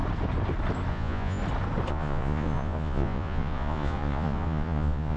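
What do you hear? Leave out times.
Motor vehicle on the move: steady engine and road noise.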